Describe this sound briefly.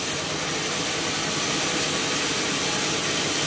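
Sawmill band saw running and sawing through a large cempedak log, a steady, dense, loud noise of blade and motor.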